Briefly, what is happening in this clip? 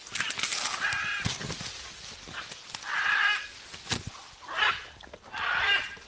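Macaws giving repeated harsh, raspy squawks.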